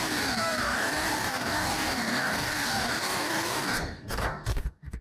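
Small FPV quadcopter's brushless motors and ducted 3.5-inch propellers whining, the pitch rising and falling with quick throttle changes. About three and a half seconds in, the sound breaks up into short choppy bursts with gaps and then drops out.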